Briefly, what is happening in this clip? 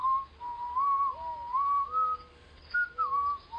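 A person whistling a simple tune in short phrases, one clear note at a time.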